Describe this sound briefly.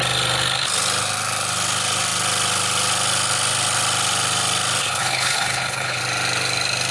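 Scroll saw running and cutting fretwork in 3/8-inch oak with a No. 5 blade: a steady motor hum with the hiss of the reciprocating blade through the wood.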